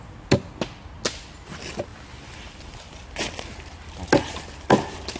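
Sharp knocks of a wooden club striking the back of an axe head set into a log end, driving the axe in to split the log. A few scattered knocks come first, then four steady strikes about half a second apart near the end.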